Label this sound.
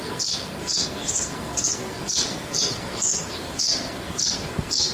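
sparrow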